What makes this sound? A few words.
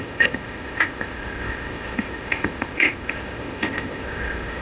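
hand tools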